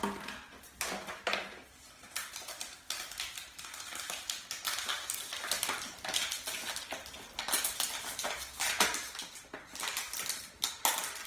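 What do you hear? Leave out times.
Puppies scrambling on a hardwood floor: claws clicking and skittering irregularly, with a plastic toy rattling and scraping as it is dragged about on a rope.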